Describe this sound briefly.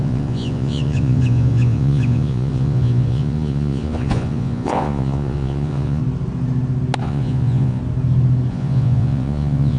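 Baseball smacking into leather gloves during a pitching session.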